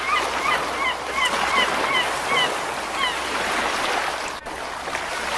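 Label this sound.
seagull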